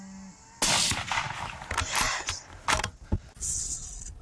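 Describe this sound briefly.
A low drawn-out call.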